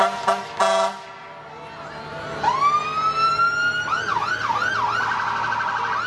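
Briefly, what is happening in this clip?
Fire department vehicle's siren: a rising wail.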